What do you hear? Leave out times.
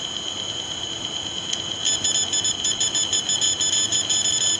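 Electrosmog meter's audio output sounding a steady high-pitched buzzing tone, overlaid with stretches of rapid pulsed chatter that start and stop, Morse-like: the meter rendering a pulsed radio signal it is picking up in the 300 MHz–3 GHz band.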